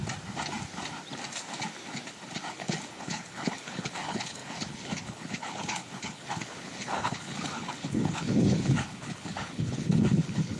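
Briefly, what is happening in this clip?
Hoofbeats of a Dutch Warmblood gelding at trot and canter on arena sand, a soft irregular clip-clop.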